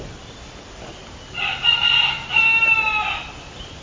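A rooster crowing once, a call of nearly two seconds in two parts that dips slightly in pitch at the end.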